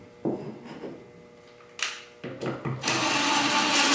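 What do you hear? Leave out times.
Cordless drill/driver running in three long runs with pauses between, drilling and driving screws into plywood.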